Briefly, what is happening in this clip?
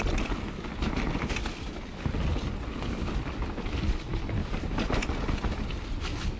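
Mountain bike riding down a wet, muddy trail, heard from a bike-mounted action camera: wind buffeting the microphone over a steady rumble of tyres on the ground, with many sharp knocks and rattles from the bike as it goes over bumps.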